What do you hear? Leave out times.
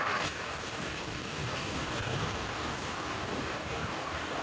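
Road noise from a moving vehicle, with wind rushing over the microphone.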